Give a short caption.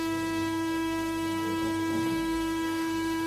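A loud, steady buzzing tone at one fixed pitch with many overtones, unchanging throughout. It is an audio glitch from a corrupted and repaired camera recording, not a sound from the scene. A few faint knocks sit beneath it.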